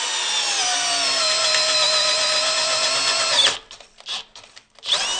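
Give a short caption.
Bosch 12-volt cordless drill boring into wood with a self-feeding spade bit.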